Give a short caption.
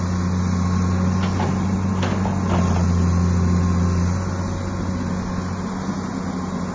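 Excavator's diesel engine running steadily while digging.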